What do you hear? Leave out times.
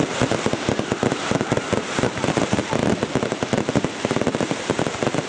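Fireworks display at full barrage: a dense, continuous run of bangs and crackle from many shells bursting at once.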